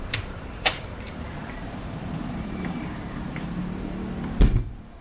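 Chest freezer lid shut with one heavy thump near the end, after two sharp clicks of handling about half a second and half a second in, over a steady low hum.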